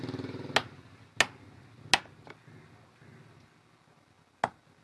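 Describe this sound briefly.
Six sharp knocks of a chisel being struck as it cuts a rectangular mortise into a turned wooden bed leg, at uneven intervals.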